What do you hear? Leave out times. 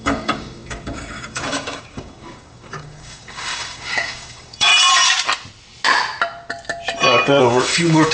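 Exhaust pipe of a 1998 BMW Z3 being worked loose by hand from its rubber hangers: irregular metal clinks, knocks and scraping as the section is pulled and shifted.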